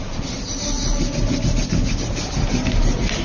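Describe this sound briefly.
Wax crayon rubbed back and forth over paper laid on a leaf, a continuous rubbing.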